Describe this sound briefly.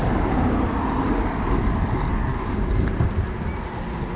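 Steady city street traffic noise heard from a moving bicycle, with cars and a bus running on the road ahead.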